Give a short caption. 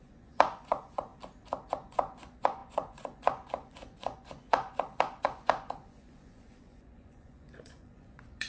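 Chef's knife chopping yuzu peel on a wooden cutting board.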